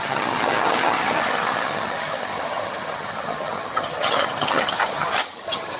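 Bombardier Flexity Outlook tram rolling past close by on curved track with a steady rolling noise; from about four seconds in, a quick run of sharp clicks and clacks as its wheels cross rail joints and crossings.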